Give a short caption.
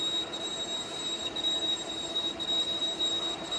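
Lathe turning the bore of a heavy square steel workpiece, the machine running steadily under a sustained high-pitched metal squeal from the cutting tool on the steel.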